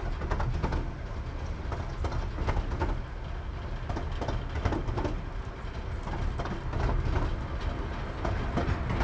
Scarborough - Scarborough North Bay Railway
Train ride from Scalby Mills Station to Peasholm Station ... lavalier mics clipped to baseball cap ...
Scarborough, UK, July 2016